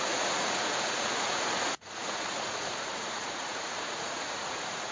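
Swollen river in flood, its muddy water rushing in a steady, even wash. The sound cuts out for an instant about two seconds in, then carries on.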